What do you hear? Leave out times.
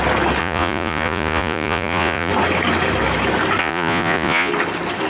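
Steady hissing, bubbling noise of the thick curry gravy cooking in the pan on the stove.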